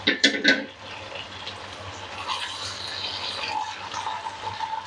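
Potato slices in a thin masala gravy simmering and sizzling in a karahi as a spatula stirs them, a steady hiss. A short louder burst of sound comes about half a second in.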